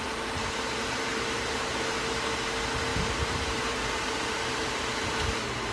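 A 12 V four-wire PC cooling fan running on 12 V: a steady airy whir with a faint steady hum that stops shortly before the end.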